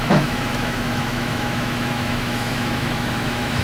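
Steady low electrical room hum, with one short sharp sound about a third of a second in.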